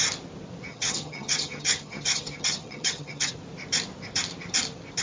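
Hand-pumped nozzle applicator on a bottle of Toppik hair-building fibers puffing out fibers in a quick regular series of short puffs, about two a second.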